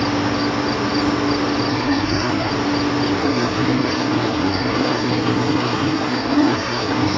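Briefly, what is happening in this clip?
Insect chirping: an even, unbroken run of high chirps over a constant hiss and a low steady hum.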